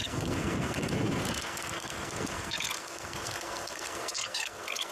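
Plastic push-pin clips on a 2015 Dodge Charger's splash shield being pried out: a run of clicks, snaps and rustling, busiest in the first two seconds, then scattered sharp clicks and a few short high scrapes.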